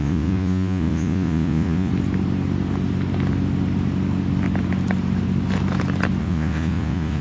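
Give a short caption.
A motor running steadily with a low, even hum.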